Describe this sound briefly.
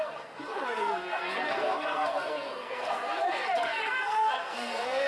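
Overlapping voices of rugby players and sideline spectators: shouts and chatter throughout.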